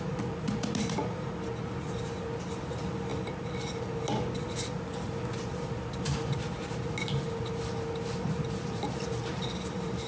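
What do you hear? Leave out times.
Hands patting and pressing bread dough flat on a granite countertop: scattered soft pats and small taps in irregular clusters, over a faint steady hum.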